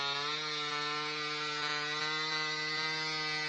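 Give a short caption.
Maestro mini chainsaw's two-stroke engine running under load, ripping lengthwise through a coconut palm trunk.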